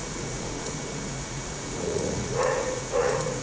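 Steady low hum and hiss of room noise, with a few short, faint vocal sounds about two and a half seconds in.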